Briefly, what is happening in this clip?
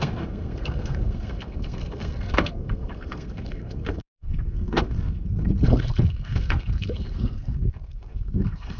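Wind buffeting the microphone with a steady low rumble, over scattered knocks and rustles of a fish and fishing line being handled in a small wooden boat.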